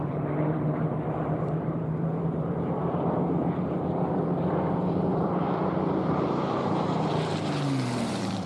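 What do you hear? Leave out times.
Supermarine Spitfires' V12 piston engines running at low power as the fighters land and roll out, a steady propeller drone.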